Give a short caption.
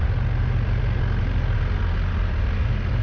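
Vehicle engine running steadily under a broad haze of driving and wind noise.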